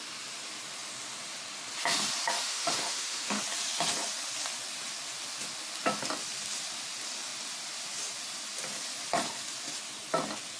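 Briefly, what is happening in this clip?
Shrimp sizzling as they flash-fry in hot oil in a nonstick wok, stirred and turned with a wooden spatula that knocks and scrapes against the pan in frequent sharp taps.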